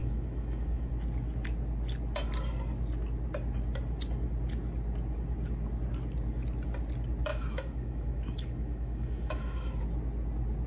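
Fork or knife clinking against a plate while eating: scattered sharp clinks, the loudest about two, seven and nine seconds in, over a steady low hum.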